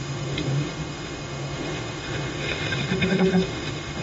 Linden, Randburg, South Africa - Beetles at work in the woodwork!
Beetles coming and going to their nest in the woodwork of the patio awning. Piezo contact mics to Sony ICD-UX512
6 November 2016, 18:30